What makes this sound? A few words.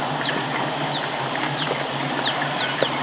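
bird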